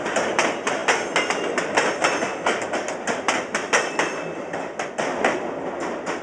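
Railway wheels clacking over rail joints: a fast, irregular run of sharp metallic clacks, several a second, over a steady rumble. It starts abruptly.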